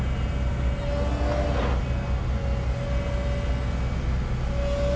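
Cat excavator running as it works a tilt-rotator attachment: a steady low engine drone with a steady whine over it, and a brief hiss about two seconds in.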